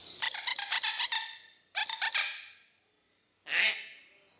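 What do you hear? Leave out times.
African grey parrot whistling and chirping. A high steady whistle comes first.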